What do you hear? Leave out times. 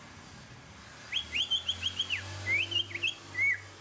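Cucak ijo (greater green leafbird) singing in four bursts of quick, loud whistled notes, each note falling in pitch, over a steady low background rumble.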